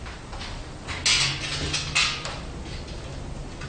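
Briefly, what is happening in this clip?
Aluminium aircraft parts and tools handled on a workbench.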